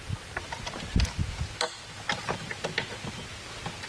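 Scattered handling clicks and knocks, with one sharper click just under two seconds in and a duller thump shortly before it. The sounds come from a fiber-optic splice closure being unhooked from its bungee cord and handled on the spool's mounting plate.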